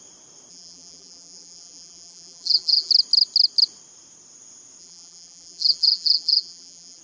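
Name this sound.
cricket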